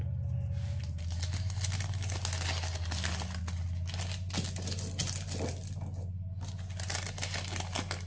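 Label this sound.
baking paper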